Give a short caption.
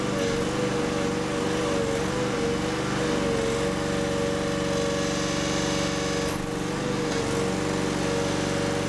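Case/David Brown 885 tractor's diesel engine running steadily, heard close up from its front loader, its pitch holding nearly constant.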